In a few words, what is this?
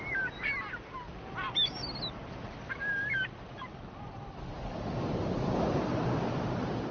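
sea waves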